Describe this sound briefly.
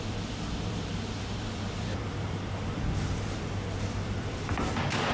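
Floured dough slapped down on a wooden worktable.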